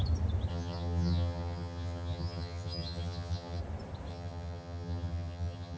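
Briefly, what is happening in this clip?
Countryside ambience: small birds twittering in quick, high chirping runs, scattered throughout, over a steady low background rumble.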